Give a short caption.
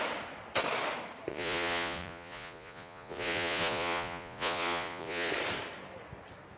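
Semi-automatic pistol shots fired rapidly, mostly in quick pairs and small strings with short breaks between them, about twenty shots in all, each trailing off in a short echo.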